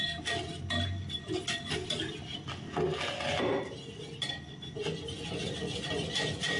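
Wire whisk beating a runny flour batter in a glass bowl, its wires clinking and tapping against the glass in an irregular run of clicks. A couple of louder knocks come about two and a half and three and a half seconds in.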